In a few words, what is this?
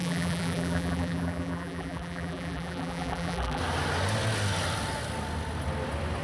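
car engine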